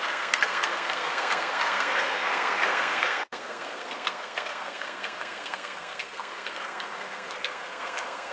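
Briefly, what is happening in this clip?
An OO gauge model goods train, a Bachmann Class 20 diesel hauling wagons, running on model railway track. Its wheels click rapidly over the rail joints and the sound grows louder as the train approaches.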